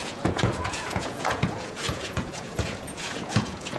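Footsteps of several people running and walking on a paved alley, heard as irregular thuds and scuffs, with faint voices of children playing.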